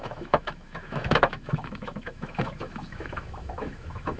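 Water slapping against the hull of a small boat, with scattered knocks and clatter at irregular intervals.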